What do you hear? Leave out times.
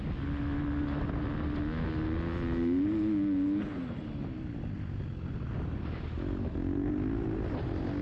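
Motocross bike engine heard close up from the rider's camera, revving up and dropping back again and again as the throttle is opened and shut through the corners and straights, with brief dips where the rider shuts off.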